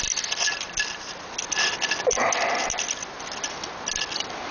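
Irregular metal clicks and ticks as a screw-on camping gas stove burner is handled on its gas canister and its pot-support arms are folded out.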